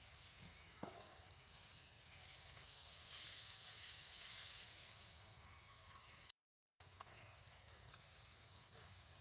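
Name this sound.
insects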